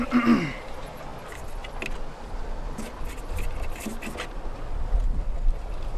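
Plastic-and-metal RVLock keyless entry handle clicking and rattling against the RV door as it is pushed into the lock cutout, a scatter of sharp clicks in the middle seconds and another at the very end, over a steady low rumble.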